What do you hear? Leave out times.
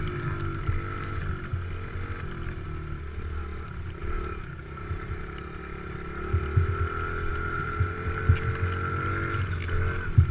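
Motocross bike engine running under load on bumpy grass.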